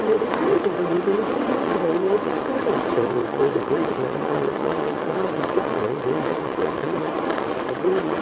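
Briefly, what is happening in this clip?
Muffled talk from a car radio heard inside the cabin over steady road and tyre noise at highway speed.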